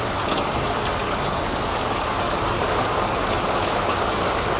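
Steady rain falling, an even hiss with a few faint drips.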